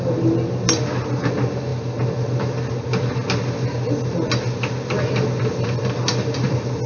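A wooden spoon stirring vegetables in a skillet, knocking and scraping against the pan in irregular clicks, the sharpest near the start and about half a second in, over a steady low hum.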